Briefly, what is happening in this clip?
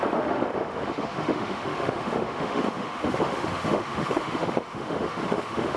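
Strong wind buffeting the microphone over the running International DT466 diesel of a bucket truck, whose hydraulics are raising the Altec aerial boom. The noise is loud and continuous with a rapid, uneven flutter, and a faint steady whine underneath.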